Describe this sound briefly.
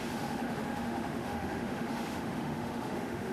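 Engine-driven drum concrete mixer running steadily, its engine droning as the drum turns.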